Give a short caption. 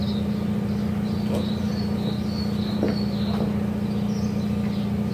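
Steady low hum with small birds chirping repeatedly over it, and a few sharp clicks of high heels on stone paving slabs.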